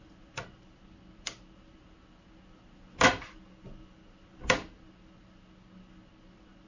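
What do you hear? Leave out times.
Thin spring-steel build sheet of a 3D printer clicking and ticking as it is flexed and laid onto the magnetic bed: a handful of sharp separate clicks.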